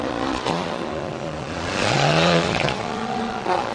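Several sports car engines running as the cars drive past slowly in convoy, one revving with a rising pitch about two seconds in. A couple of short sharp clicks stand out over the engines.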